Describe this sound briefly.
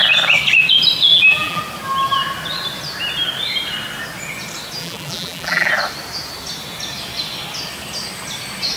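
Wild birds chirping and singing over a faint outdoor hiss: many short chirps and trills overlapping, louder in patches.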